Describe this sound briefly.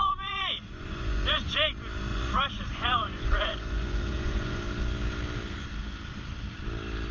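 Honda XR dirt bike's four-stroke single-cylinder engine under way, its note climbing slowly as the bike picks up speed.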